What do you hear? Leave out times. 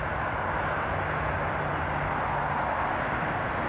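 Jet airliners on approach and landing.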